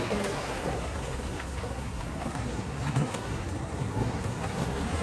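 Wind rumbling on the microphone over seawater lapping and washing against the jetty rocks: a steady, even noise.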